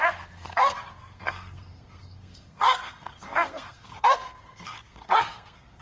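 A Belgian Malinois barking in sharp, repeated barks, about seven at uneven intervals: threat barking at a man in a bite suit during protection training.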